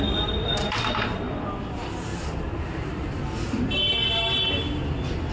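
Carrom shot: three quick, sharp clicks about a second in as the flicked striker hits a coin and knocks across the board, over a murmur of voices.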